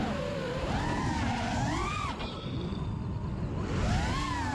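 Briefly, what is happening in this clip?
FPV freestyle quadcopter's brushless motors and propellers whining over rushing air, picked up by the onboard camera. The pitch swoops up and down again and again as the throttle is punched and chopped.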